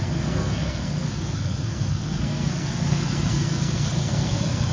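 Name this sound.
vehicle engine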